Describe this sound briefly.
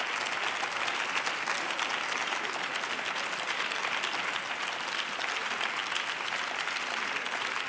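Members of parliament applauding: steady, dense clapping.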